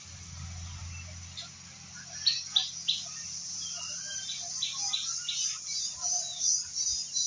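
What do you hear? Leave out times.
Outdoor insect chorus shrilling steadily.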